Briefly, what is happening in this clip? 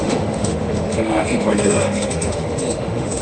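Tram running slowly along the track, heard from inside the driver's cab: a steady running noise with a faint hum, and frequent small clicks and rattles.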